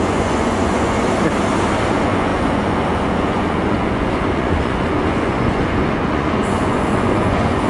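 A GWR High Speed Train departing past the platform, its Mark 3 coaches rumbling steadily over the rails. The rear Class 43 diesel power car draws level near the end.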